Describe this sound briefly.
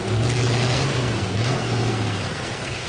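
Off-road trial truck's diesel engine working hard through deep mud and water.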